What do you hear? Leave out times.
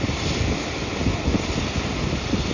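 Steady rumble of a Shannon-class lifeboat's diesel engines and waterjets running while it holds in the shallows, mixed with gusty wind on the microphone.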